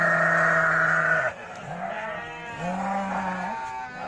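Sheep bleating in a crowded pen: one long, loud bleat lasting about a second and a half, then shorter bleats, the last of them quavering.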